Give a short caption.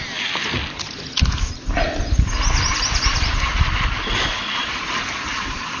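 Wind buffeting the microphone in irregular low gusts.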